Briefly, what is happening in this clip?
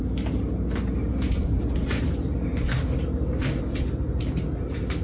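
Footsteps of someone walking through a house.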